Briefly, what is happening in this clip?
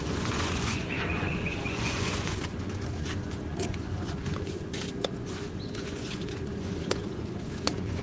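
Dry, crumbly cement chunks handled by hand: gritty crackling with scattered small clicks as pieces break and grit falls.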